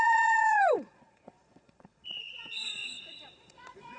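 A person's loud, high whoop of cheering: it rises sharply, holds for about a second, then falls away. A fainter, higher call follows in the second half.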